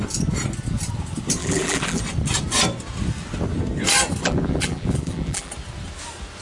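Metal clinks and scrapes of steel U-bolts being fitted over a leaf spring and lift block on a truck's rear axle: several sharp clinks, the loudest about four seconds in, over a steady low rumble.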